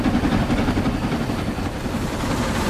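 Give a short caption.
Model trains running past close by: a steady, fluttering rumble of wheels and motors on the track.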